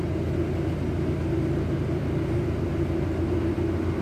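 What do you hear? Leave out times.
Double-decker bus running along a city street, heard from inside the passenger saloon.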